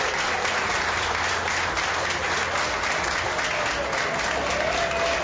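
A crowd of guests applauding with dense, steady clapping.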